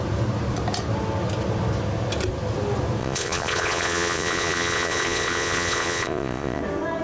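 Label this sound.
stand mixer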